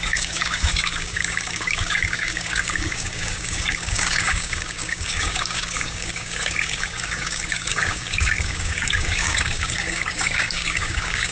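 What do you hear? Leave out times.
Pond water trickling and splashing steadily, with a low steady hum underneath and a few brief low rumbles.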